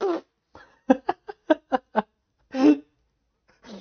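A man laughing in short bursts, with a quick run of about five laughs a second in the middle.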